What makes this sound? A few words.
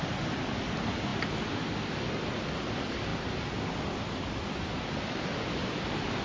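stream rapids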